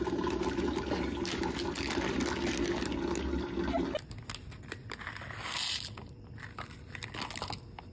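A small foil mint pouch crinkling and crackling as hands work it open. About six seconds in comes one short hiss as the tiny dry noodles inside are tipped out into a plastic cup.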